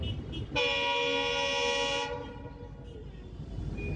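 Train horn sounding one loud blast of about a second and a half, starting about a second in, over a low rumble.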